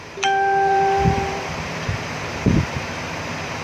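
A single bright ding about half a second in, a clear pitched tone that rings for just over a second before fading, followed by two soft low thumps.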